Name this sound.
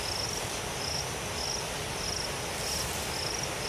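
cricket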